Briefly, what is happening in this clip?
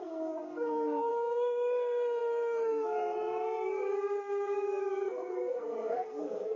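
Basset hounds howling in long, wavering howls.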